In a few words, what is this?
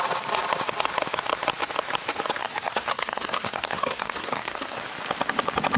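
rain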